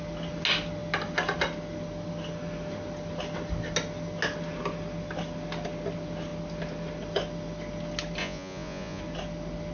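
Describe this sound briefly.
Metal spoon tapping and scraping against a glass baking dish and a glass bowl while scooping out soft baked pudding: scattered light clinks.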